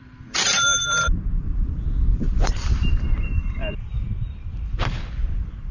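About half a second in, a short metallic clatter with ringing tones. Then two sharp cracks of a golf club striking the ball, about two and a half seconds apart.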